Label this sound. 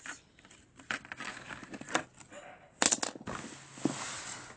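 plastic packaging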